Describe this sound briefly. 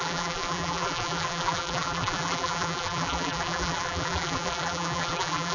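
Steady rush of river water spilling over a low weir into churning white water.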